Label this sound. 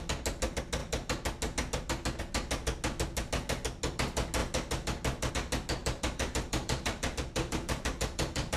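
tapping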